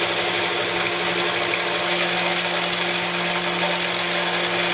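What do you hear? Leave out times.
Metal lathe running with a carbide insert tool taking a facing cut across a spinning 4140 steel bar: a steady machine hum with a constant tone and a hiss of cutting.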